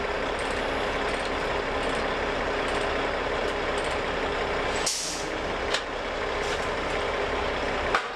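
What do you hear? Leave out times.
A heavy truck's engine running steadily.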